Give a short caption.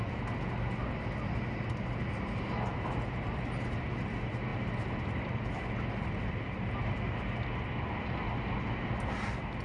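Steady low rumble and rush of a Taiwan High Speed Rail bullet train running at speed, heard from inside the passenger cabin, with a faint steady high-pitched whine over it.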